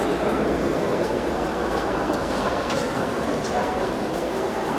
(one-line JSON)
{"title": "Platz der Republik, Berlin, Germany - Bundestag Dome", "date": "2013-10-06 18:48:00", "latitude": "52.52", "longitude": "13.38", "altitude": "46", "timezone": "Europe/Berlin"}